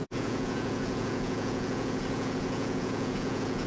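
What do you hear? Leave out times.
An 1880s E. Van Winkle cotton gin running steadily while ginning seed cotton: a loud, even machine drone.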